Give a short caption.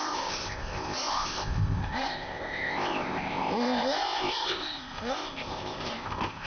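Electric motors of large radio-controlled off-road cars whining up and down in pitch as the throttle is blipped and released. Several cars overlap, over a steady crunch of tyres on gravel and the odd knock of a landing.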